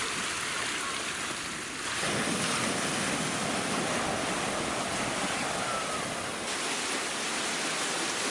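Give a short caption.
Seawater surging and washing against a stone harbour wall and through the arches under a granite pier, a steady rushing wash that shifts in level at several cuts.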